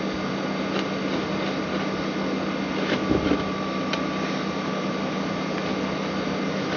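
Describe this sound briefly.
A steady mechanical hum with a constant low tone, and a few faint light clicks.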